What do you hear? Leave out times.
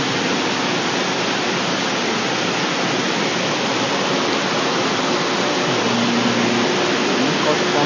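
Train running noise heard along the side of a moving Taiwan Railway train, a steady hum that fades slowly.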